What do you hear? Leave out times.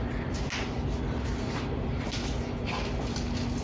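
Scattered light clicks and taps of small metal parts on a ceiling fan's switch housing and light kit as they are handled and fitted.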